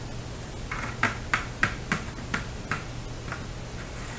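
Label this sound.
game token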